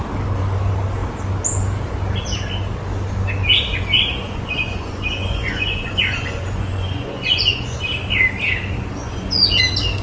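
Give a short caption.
Small songbirds chirping in quick twittering clusters, with a few thin rising notes, over a steady low hum.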